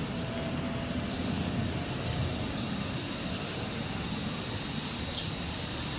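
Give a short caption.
Insects chirring steadily: a continuous high-pitched buzz with a fine, fast, even pulse.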